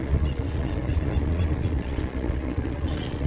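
Bicycle ride on a paved bike path: an uneven low rumble of wind on the microphone and tyre noise, with a brief faint crackle near the end.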